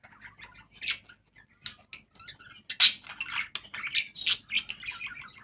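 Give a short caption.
Budgerigars chattering: a continuous run of quick, short chirps and squeaky warbles, broken only by brief gaps.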